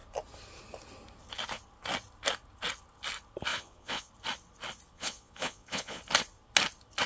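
Hand-twisted pepper grinder grinding peppercorns: a regular run of short scraping grinding strokes, about three a second, starting about one and a half seconds in.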